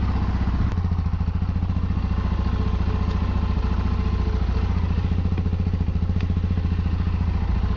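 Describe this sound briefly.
Yamaha Ténéré motorcycle engine idling steadily, just after being jump-started from a flat battery with a portable jump starter.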